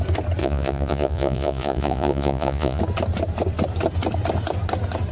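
A small engine idling, with a rapid, uneven clatter over a steady low hum.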